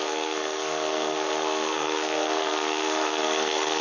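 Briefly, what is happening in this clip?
Remote-control tracked slope mower's Kohler Command Pro gas engine running at a steady speed as the mower climbs a steep grassy slope. It grows steadily louder as it comes closer.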